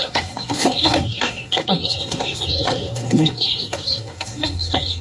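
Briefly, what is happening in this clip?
A group of month-old kampung chicks chirping and peeping continuously, mixed with lower clucking calls and frequent short clicks as they move about the brooder floor.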